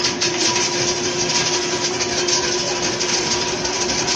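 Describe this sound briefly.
Electric ice block crusher machine running: a steady motor hum with a constant fast rattle, unchanging throughout.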